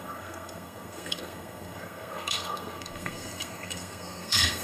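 A man quietly chewing a mouthful of stew, with a spoon striking a ceramic plate sharply once near the end.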